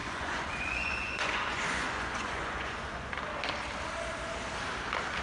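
Hockey game in play: a steady hiss of rink noise broken by sharp knocks of sticks and puck. The loudest knock comes about a second in, just after a brief high squeak, and three more follow in the second half.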